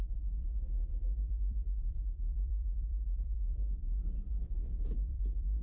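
Cammed Chevy C10 pickup's engine rumbling low and steady as the truck creeps along at low speed, heard from inside the cab.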